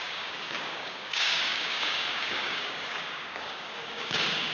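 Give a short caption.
Sounds of play in a team match: scattered thuds and sharp knocks over a steady background din.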